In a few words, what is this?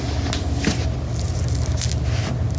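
cat claws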